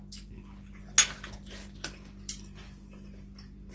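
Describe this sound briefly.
Metal spoon clinking against a plate while scooping dipping sauce, amid the handling of crisp Chinese cabbage leaves. Scattered sharp clinks.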